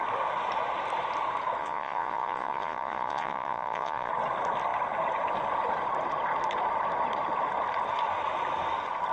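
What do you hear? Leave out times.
Steady underwater ambient noise picked up by a submerged camera, a constant hiss-like wash with many faint scattered clicks and crackles.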